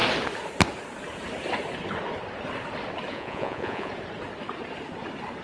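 Floodwater rushing along a street: a steady rushing noise, with one sharp knock about half a second in.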